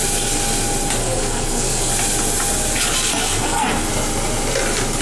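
Steady sizzling hiss from hot pans on a gas stovetop, as a frozen block of broth goes into a hot saucepan beside a pot of heating oil. A few light knocks of pot handling come about three to four seconds in.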